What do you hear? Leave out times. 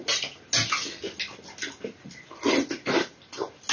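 Two people eating noodles: irregular slurps and chewing, with forks and spoons clicking and scraping on steel plates.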